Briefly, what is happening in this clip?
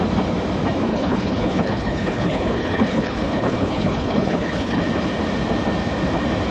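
Manx Electric Railway tram running along the track, a steady rumble heard from on board.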